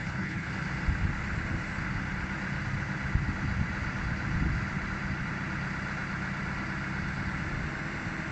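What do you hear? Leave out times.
Manitou rotating telehandler's diesel engine running at a steady speed while the boom handles a suspended load, with a few brief low thumps on the microphone.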